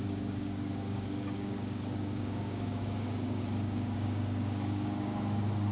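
A steady low mechanical hum from a running motor, growing a little louder near the end.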